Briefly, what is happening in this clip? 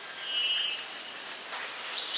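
Wild birds in tropical mountain forest calling and chirping.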